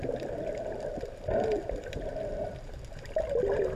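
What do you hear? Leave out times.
Muffled underwater sound picked up by a snorkeller's camera: water moving and gurgling around the housing.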